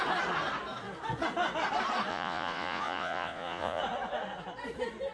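Live theatre audience laughing loudly, many voices at once, loudest at the start and easing off a little.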